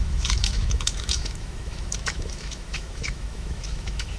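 A person biting and chewing crunchy food close to the microphone: a scatter of short sharp crunches and clicks over a steady low rumble.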